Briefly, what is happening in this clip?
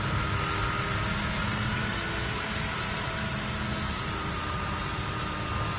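A vehicle engine idling steadily with a low rumble.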